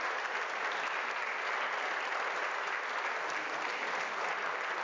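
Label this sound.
applause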